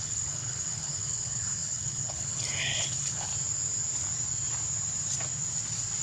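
Steady high-pitched drone of insects over a low steady rumble, with a short squeak about two and a half seconds in.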